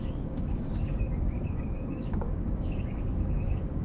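Wooden spoon stirring soup in a stainless steel pot, over a steady low hum. Two faint, wavering high chirps are heard around the middle.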